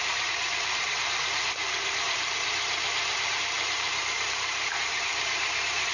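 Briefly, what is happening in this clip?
Freshly rebuilt Ford 2.0-litre Pinto four-cylinder engine idling steadily on its first run, bedding in before its idle is fine-tuned.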